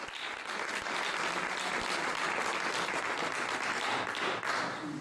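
Audience applauding: dense, steady clapping that starts abruptly and thins out near the end.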